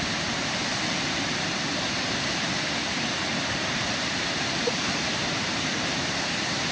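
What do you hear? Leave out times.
Water pouring over a small river weir: a steady, even rush.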